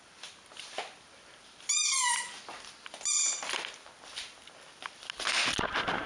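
A rubber squeaky ball squeaking under a Great Swiss Mountain Dog's bites: two short squeaks that drop in pitch at the end, about one and a half and three seconds in, then a loud clatter and a longer drawn-out squeak near the end.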